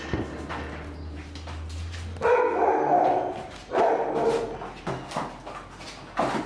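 A frightened, agitated dog barking and yelping loudly. After a low hum, about two seconds in, come three long pitched cries with shorter yelps between them.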